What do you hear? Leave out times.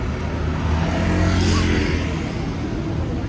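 A motor vehicle passing close by on the street.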